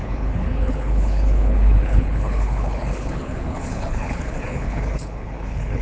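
City street traffic: cars and buses passing, a steady low rumble that swells to its loudest about one to two seconds in.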